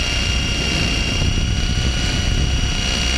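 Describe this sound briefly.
RC helicopter's motor and rotors running in flight, heard up close from a camera mounted on the helicopter: a steady high whine over a low rumble.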